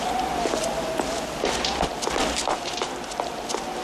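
Footsteps on street pavement, a handful of sharp steps clustered between about one and a half and three seconds in, over a faint steady tone.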